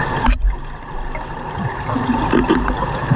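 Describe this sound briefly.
Underwater sound heard through an action camera's housing: scuba breathing.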